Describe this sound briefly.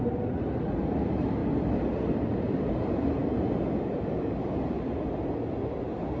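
Milan Metro Line 1 train running along an underground platform and away into the tunnel: a steady rumble of wheels on rails.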